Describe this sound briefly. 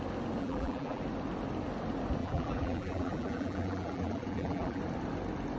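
A bank of large cone-housed exhaust fans on a poultry house running together: a steady rush of moving air over a low, even hum.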